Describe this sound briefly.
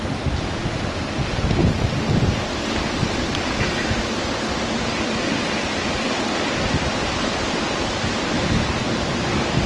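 Steady hiss of background noise.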